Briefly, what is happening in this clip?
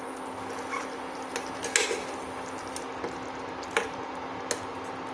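Metal ladle stirring thick tamarind curry in a stainless steel pot: soft wet squelching, with a few sharp clinks of the ladle against the pot.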